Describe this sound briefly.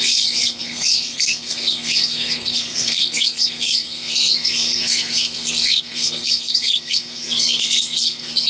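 A flock of Fischer's lovebirds chirping non-stop in rapid, high-pitched calls.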